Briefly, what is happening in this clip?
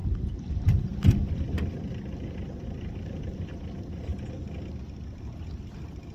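Lake water sloshing around a bull caribou wading through the shallows, over a low steady rumble.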